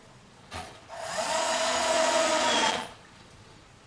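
Cordless drill/driver driving a screw through a drawer slide into a plywood drawer box: a short click, then the motor whines up to speed about a second in, runs steadily for about two seconds and stops.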